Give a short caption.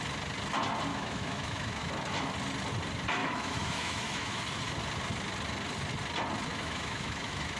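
Maxxi Bimo 102 combine harvester's engine running steadily.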